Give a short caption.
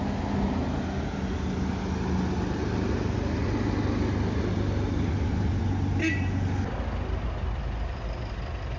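Vintage vehicles on a road run: a steam traction engine towing a trailer rumbles along.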